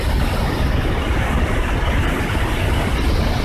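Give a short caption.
Zongo Falls, a large waterfall, roaring.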